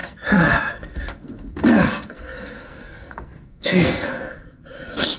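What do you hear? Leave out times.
A man grunting and exhaling hard with effort while straining to force a heater box into place. There are about five short groans, each dropping in pitch, and one of them is a muttered "jeez".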